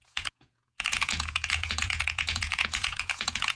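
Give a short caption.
Fast, continuous typing on a compact mechanical keyboard: a dense run of key clacks in long stretches, broken by several short pauses. Part of it is typed with foam damping fitted inside the keyboard case and part with the case foam removed.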